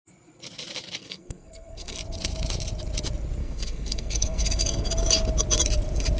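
Metal parts of an old gun's action and lock clicking, clinking and rattling as they are handled and fitted into the wooden stock. Under them runs a steady low hum with a faint, slightly wavering held tone. The sound fades in over the first couple of seconds.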